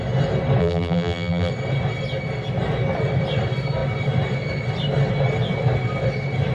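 N gauge model container wagons rolling round a curve on the layout track: a steady rumble with short high wheel squeaks about once a second.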